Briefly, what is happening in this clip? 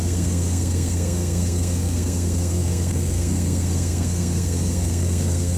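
Cessna single-engine piston plane's engine and propeller droning loudly and steadily in flight, heard inside the cabin, with a high hiss of air over it.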